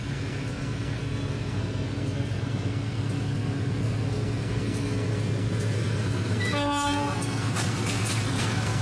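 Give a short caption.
GE BB36-7 diesel-electric locomotive hauling a loaded freight train, its engine drone growing steadily louder as it approaches.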